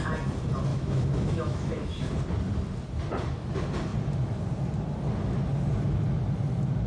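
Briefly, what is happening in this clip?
TTC Line 2 subway train (T1 car) running on the rails, heard from inside the car.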